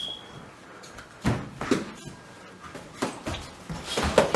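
Sparring: punches and parries smacking between a boxing glove and bare hands, with footsteps scuffing the gym floor; a few separate hits, then a quick flurry near the end, the loudest part. A short high squeak sounds at the very start.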